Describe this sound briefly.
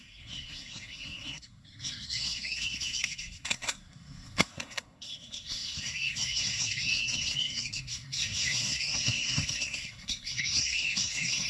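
A flock of whistling ducks (wisi wisi) calling, a dense chatter of high squealing whistles.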